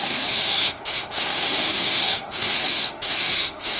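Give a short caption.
Lathe tool cutting a spinning wooden vase blank: a rough, hissing scrape of shavings peeling off, broken by many short gaps, with a steady hum from the lathe running under it.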